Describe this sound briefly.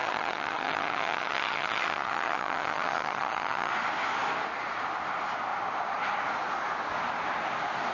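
Steady traffic noise of lorries and cars passing on a motorway, mostly the even rush of tyres on the road with engines under it.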